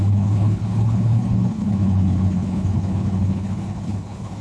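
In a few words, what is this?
vehicle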